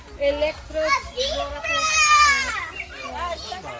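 Children's voices calling out and shrieking in short, high-pitched calls. The loudest is a long, high call about two seconds in.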